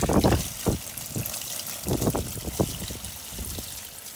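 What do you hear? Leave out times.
Water from a garden hose pouring and splashing into a pond lined with plastic liner, a steady trickling hiss.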